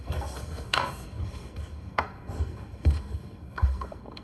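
Irregular footsteps from a child walking in rubber rain boots, with a few sharp taps and knocks about a second apart.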